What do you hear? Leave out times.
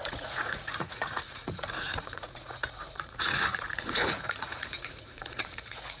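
Paper and plastic packaging crinkling as a Mini Brands surprise capsule is handled.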